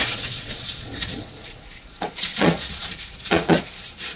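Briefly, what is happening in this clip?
Scattered sharp clicks, taps and brief rubbing from small parts being handled on a workbench.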